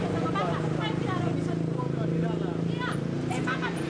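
A motorcycle engine idling steadily, with several people's raised voices over it.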